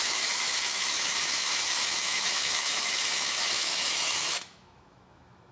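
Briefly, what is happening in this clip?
Cordless electric ratchet running with an extension and a 10 mm deep socket, backing out a thermostat housing bolt. It runs in two bursts.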